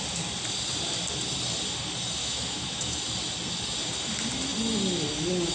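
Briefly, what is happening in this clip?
Steady background hiss of a quiet room.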